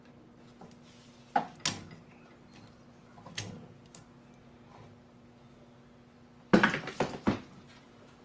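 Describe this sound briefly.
Sharp metal clinks and clanks of a C-clamp valve spring compressor, valve spring, retainer and keepers being worked on a cast-iron Chrysler 440 cylinder head as a valve is taken out. The knocks are scattered.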